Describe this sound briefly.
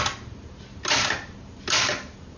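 Keys of a 1968 Sears manual typewriter striking the paper one at a time in irregular clusters of hunt-and-peck typing, each keystroke a sharp clack, with short pauses between the clusters.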